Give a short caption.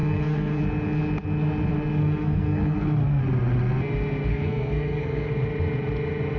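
Racing hovercraft engine and thrust fan running hard, heard from onboard.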